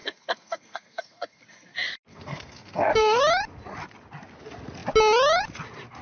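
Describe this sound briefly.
Dogs yipping, barking and growling.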